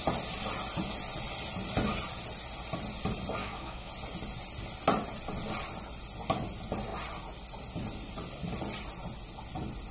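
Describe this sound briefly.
Meat and onion frying in oil in a pan, a steady sizzle.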